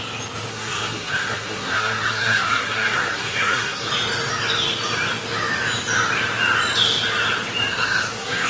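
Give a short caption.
Many songbirds chirping and calling at once in a dense chorus over a steady low hum.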